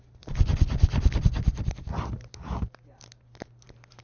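Rapid, scratchy rustling of paper for about two and a half seconds, then a few scattered light ticks.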